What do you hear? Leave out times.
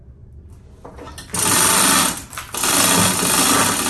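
Hand-operated chain hoist being worked: the chains run through the block with a rapid, steady metallic clatter.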